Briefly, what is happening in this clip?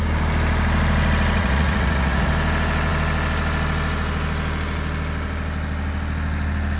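Perkins diesel engine of a Mosa GE 35 PSX super-silenced generator set running steadily at constant speed.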